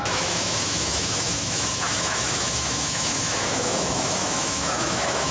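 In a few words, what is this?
hose spray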